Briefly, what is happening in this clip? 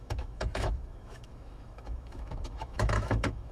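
Hard plastic dash trim knocking and clattering as the cupholder tray is handled and pushed into place in the dash.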